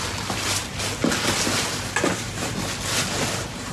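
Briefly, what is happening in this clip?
Cardboard boxes being handled and shifted in a stack.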